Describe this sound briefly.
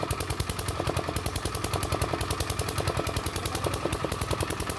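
The single-cylinder engine of a Kirloskar 2.5 kVA generator runs steadily on its test run after a full repair, with a rapid, even clatter of firing strokes.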